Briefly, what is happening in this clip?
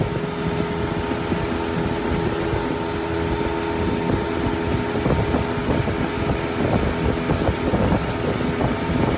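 Motorboat engine running steadily at cruising speed, heard from on board, with wind buffeting the microphone and water rushing past the hull.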